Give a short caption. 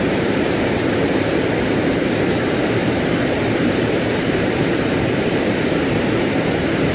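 Water pouring over a low dam and rushing through the creek below it, a steady, even rushing noise.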